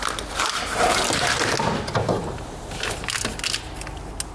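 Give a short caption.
Wires and split plastic conduit being handled and fed together by hand: irregular rustling, clicking and scraping.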